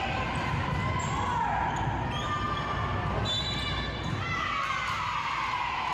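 Volleyball rally in a school gym: thuds of the ball being hit and of players' feet on the hardwood floor, with players and spectators shouting.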